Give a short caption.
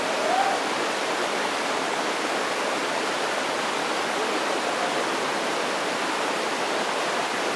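Water rushing steadily over rocks in a small forest stream, pouring through cascades and a small waterfall.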